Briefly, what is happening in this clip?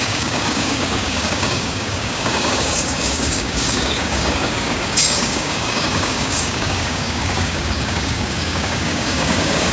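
Double-stack intermodal container train rolling past at close range: a steady rumble of steel wheels on the rails, with scattered sharp clicks and clacks from the wheels over the track.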